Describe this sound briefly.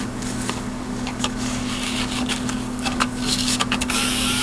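Light clicks and rustles as a DVD is handled and slid into a slot-loading drive.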